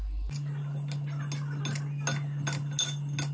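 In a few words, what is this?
forks on glass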